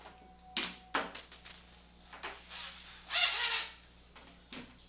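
A quick run of sharp metallic clinks about half a second in, with a brief high ring after them, like small metal hardware or a tool knocking together. A short scraping sound follows about three seconds in.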